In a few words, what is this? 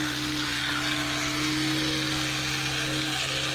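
electric toothbrush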